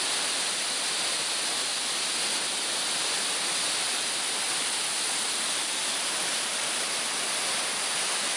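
Mountain stream cascading over bedrock slabs and small falls: loud, steady rushing of white water.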